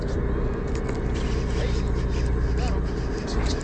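A fishing boat's engine running steadily with a constant low hum, with scattered short clicks and rattles of the rod and baitcasting reel being handled from about a second in.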